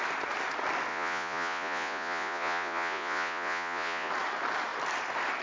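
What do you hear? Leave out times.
Audience applauding steadily after a flute ensemble performance.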